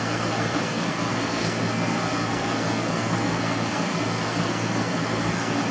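Steady low mechanical hum with an even hiss over it, from a machine running in the workshop.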